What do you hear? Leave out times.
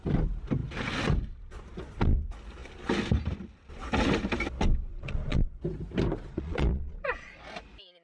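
Bin bags and other items being loaded into a hatchback's boot: many irregular thuds and knocks against the car's body.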